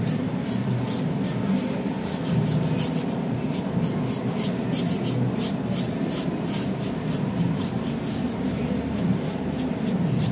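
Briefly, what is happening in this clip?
Short scratchy strokes of a paintbrush spreading liquid Aquaproof coating over foam armor pieces, over a steady low background noise.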